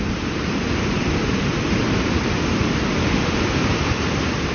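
Steady rushing of surf and wind on a rocky shore, swelling slightly over the first couple of seconds.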